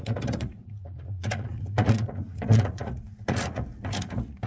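Ratchet tightening a bolt on the window track inside a Honda Civic door: a run of short, sharp clicking strokes, about two a second.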